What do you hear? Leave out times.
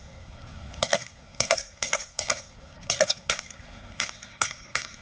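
KWC CO2 Baby Desert Eagle, a non-blowback airsoft pistol, firing 6 mm BBs with sharp pops: several slow, spaced shots.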